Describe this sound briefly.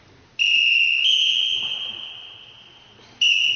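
Referee's whistle blown in two long blasts.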